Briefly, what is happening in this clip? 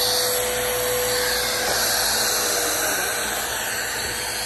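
Bissell PowerForce upright vacuum cleaner running steadily while its brush roll is pushed over grass and bare dirt, its motor giving a constant drone with a steady hum.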